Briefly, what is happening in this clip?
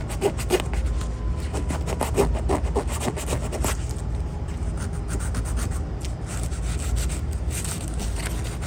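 Spray paint hissing steadily onto a model truck body.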